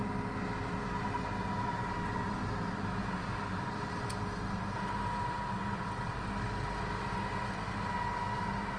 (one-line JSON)
{"title": "Saint-Martin-de-Nigelles, France - Combine harvester", "date": "2018-07-19 15:00:00", "description": "During a very hot summer, a combine harvester in the corn fields", "latitude": "48.61", "longitude": "1.60", "altitude": "128", "timezone": "Europe/Paris"}